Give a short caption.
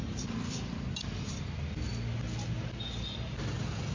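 Steady street traffic rumble with voices in the background, and a few sharp clicks of a steel spoon against the steel mixing bowl as bhel is put together.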